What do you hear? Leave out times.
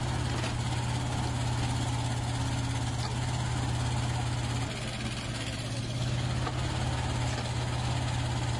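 Tata Hitachi mini excavator's diesel engine running steadily under hydraulic load as the arm digs and scoops soil.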